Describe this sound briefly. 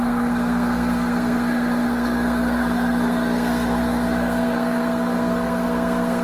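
Mcilpoog WS-203 super-automatic espresso machine's pump running with a steady hum while it brews espresso.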